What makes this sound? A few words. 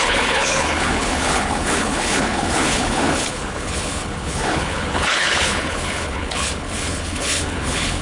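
trowel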